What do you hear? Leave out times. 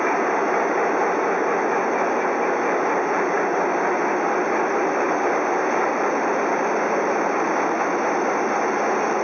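Large marine diesel engines running in a ship's engine room: a loud, steady mechanical din that does not change.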